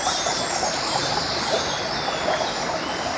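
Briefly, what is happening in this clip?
Shallow stream rushing over rocks in a steady wash.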